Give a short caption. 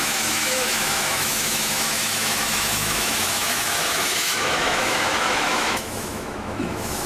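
Oxy-fuel cutting torch hissing steadily as it cuts through a steel plate.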